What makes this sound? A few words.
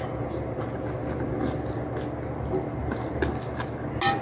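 fork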